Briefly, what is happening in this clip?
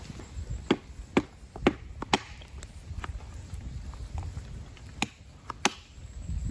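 Hatchet chopping wood on a log.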